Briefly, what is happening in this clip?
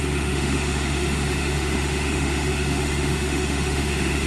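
Diesel engine running at a steady speed, an even low drone with no revving.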